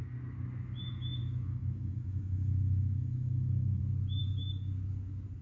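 A bird gives two quick double chirps, about half a second in and again about four seconds in, over a low rumble that swells in the middle and fades away near the end.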